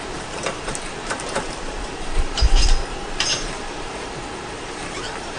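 Hard fuel line being pulled through a vise-mounted roller tube straightener: metal tubing and rollers clicking and clinking, with a low thump and a brief metallic ring about two seconds in and another ring about a second later.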